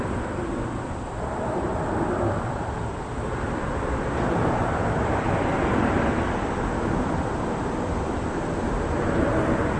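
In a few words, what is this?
pigeon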